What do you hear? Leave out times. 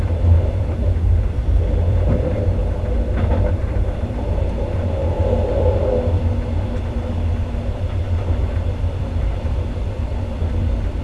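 Steady low rumble of an Alex regional passenger train running along the line, heard from on board.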